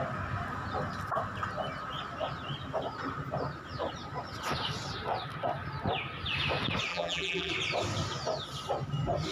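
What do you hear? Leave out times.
Chickens clucking, with many short low notes and bunches of quick high chirps scattered through.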